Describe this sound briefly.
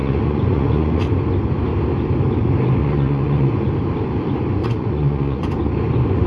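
Gas blowtorch flame running steadily as it heats aluminium for welding, with a low steady hum underneath and a few sharp clicks.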